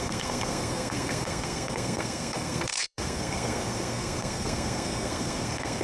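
Camcorder handling noise over a steady hiss, with small scattered ticks. About two and a half seconds in and again near the end, a sharp click comes from the camera, each followed by a sudden dropout where the recording stops and restarts.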